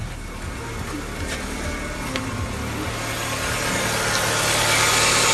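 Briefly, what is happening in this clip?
Fiat Brava's 1.6-litre four-cylinder petrol engine (182B6000) idling steadily.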